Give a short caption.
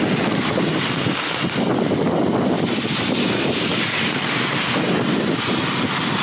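Wind buffeting the microphone over the hiss of cars and a truck passing on the wet road, a steady rushing noise that swells and eases.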